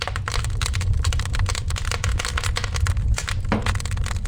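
Wood fire crackling and popping: many irregular sharp cracks over a steady low rumble.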